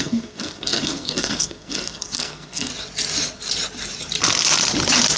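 Doritos tortilla chips being chewed with repeated small crunches. A louder rushing, rustling noise sets in about four seconds in.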